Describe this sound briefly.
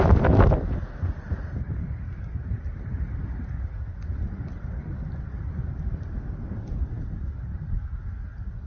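Wind buffeting the microphone.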